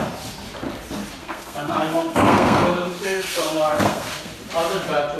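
Wooden classroom chairs being shifted on the floor: a few knocks and one loud burst of scraping noise about two seconds in. Students' voices chatter over it.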